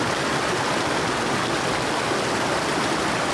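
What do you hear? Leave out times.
A fast river rushing over rocks and small rapids, a steady, even rush of water.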